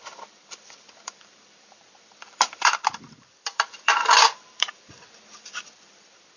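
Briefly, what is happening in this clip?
Screwdriver turning a screw in the red plastic housing of a Legrand 380 12 manual fire alarm call point, with faint scratchy ticks.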